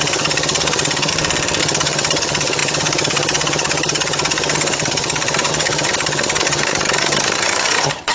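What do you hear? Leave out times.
A 3/4-inch drive impact wrench hammering continuously on the centre bolt of a homemade puller, working at a stuck pulley on an electric motor shaft.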